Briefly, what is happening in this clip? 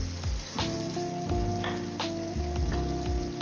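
Chef's knife cutting through onions on a wooden cutting board.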